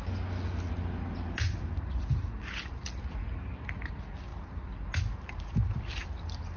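A hand-held stone struck onto a horned turban shell to crack it open: two sharp cracks about three and a half seconds apart, each followed by a smaller knock.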